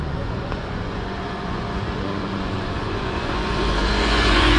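A car engine running close by on the street, growing louder near the end as the car passes.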